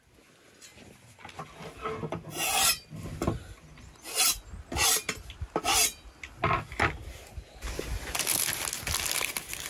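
Spice-coated pieces of lamb tail fat being handled on a foil-lined tray: a string of irregular rubbing and rustling scrapes, thickest near the end, that cuts off suddenly.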